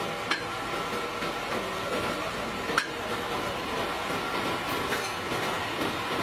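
Steady din of a busy street-side roast-meat stall with a faint high whine running through it, broken by a few sharp knocks; the loudest comes about three seconds in.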